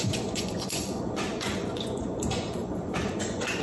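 Hands picking meat out of a steamed blue crab: wet squishing and small, irregular cracks and clicks of the shell, the sharpest just under a second in.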